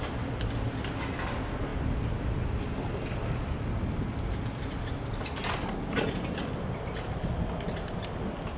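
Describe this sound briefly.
Steady low rumble of a bicycle being ridden over pavement.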